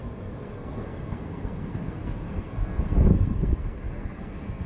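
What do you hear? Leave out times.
Electric locomotive hauling a train of passenger coaches, running with a steady hum that fades as the train draws away.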